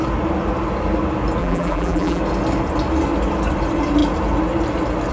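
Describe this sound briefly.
Acetonitrile poured from a bottle into a glass graduated cylinder, topping it up to the 700 mL mark.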